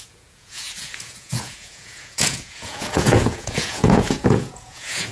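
Handling noise from an Adidas Yeezy Boost 350 V2 sneaker and its insole being moved over a cardboard shoebox: a run of short rustles and soft knocks, loudest about four seconds in.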